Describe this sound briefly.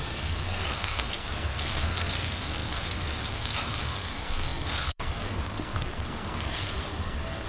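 Steady hiss of a whole chicken roasting on a spit over glowing wood embers, its juices sizzling on the coals, over a low outdoor rumble.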